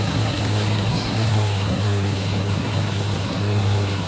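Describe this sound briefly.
A two-wheel walking tractor's engine runs steadily while towing a loaded passenger trailer over a bumpy dirt track. Its deep, even hum wavers slightly in pitch as the load changes.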